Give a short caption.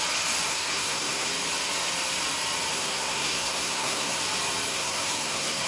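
Band sawmill running steadily, its blade cutting lengthwise through a bayur log.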